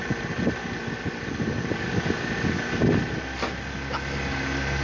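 Boat motor running steadily under way, with a thin steady whine above its low hum. Irregular low thumps over the first three seconds give way to a smooth, even drone.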